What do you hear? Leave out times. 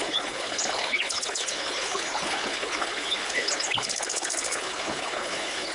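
Steady rush of small waterfalls and a stream.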